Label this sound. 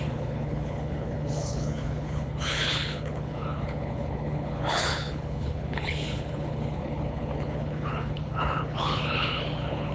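breathing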